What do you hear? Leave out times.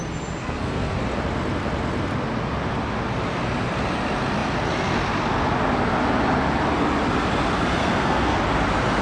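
Street traffic with Volvo B5LH hybrid double-decker buses running past. A steady engine hum rises and falls over the traffic noise.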